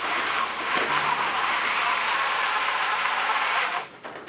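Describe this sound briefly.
Ford Transit diesel engine held at high revs while the dual rear tyres spin in mud, with no traction. Tyre and mud spray noise rises and falls with the throttle.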